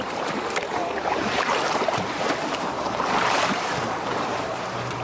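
Sea water splashing and sloshing at the surface beside a boat as a crowd of fish churns it, loudest about three and a half seconds in. A low steady hum from the boat's engine joins about four seconds in.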